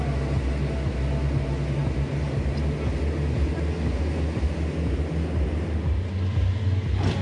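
Fishing boat's engine running steadily under way, a low drone with wind and water rushing past. A single short knock about seven seconds in.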